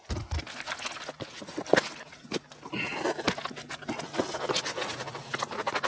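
Cardboard box and paper sheets being handled: crinkling and rustling with irregular knocks and taps, the sharpest knock a little over one and a half seconds in.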